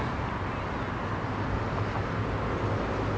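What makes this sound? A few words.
traffic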